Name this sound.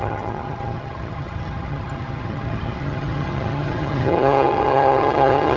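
train horn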